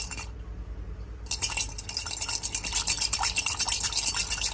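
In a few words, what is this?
hard candy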